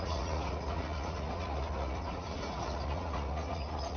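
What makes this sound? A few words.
dump truck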